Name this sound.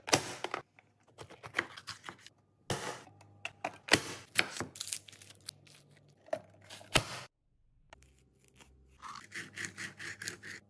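knife chopping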